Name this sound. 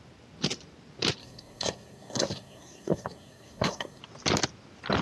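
footsteps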